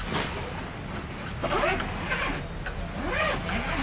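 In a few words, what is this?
animal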